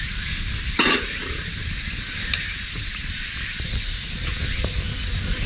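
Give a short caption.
A black metal camping kettle being filled with water and handled: scattered clinks and knocks as the lid goes back on and the wire handle is raised.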